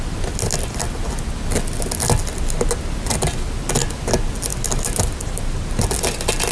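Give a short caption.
A metal pick poking and scraping into a charred, torch-melted plastic figure on a metal surface: faint irregular clicks, scratches and crackles of crumbling char and tearing soft plastic, coming in small clusters.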